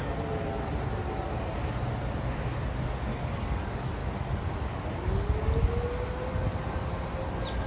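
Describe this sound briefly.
Emergency-call fire siren winding down.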